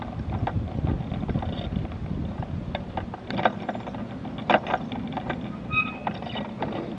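Mobility scooter rolling along a rough paved path: a steady low rumble of wheels and motor with frequent clicks and rattles, a brief high tone about five and a half seconds in, and the sound cutting off suddenly at the end.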